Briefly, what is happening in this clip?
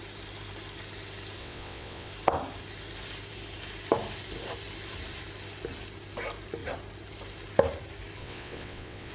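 Wooden spatula stirring and tossing vegetables in a stone-coated wok, with irregular knocks of the spatula against the pan over a soft frying sizzle.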